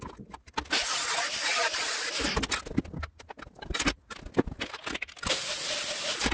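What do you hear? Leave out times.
Welding on the car's steel chassis.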